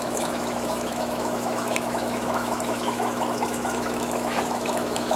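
Reef aquarium's circulating water trickling and bubbling, over a steady low hum.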